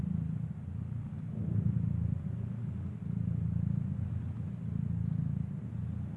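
Domestic cat purring steadily while nursing her kitten: a low rumble that swells and eases every couple of seconds.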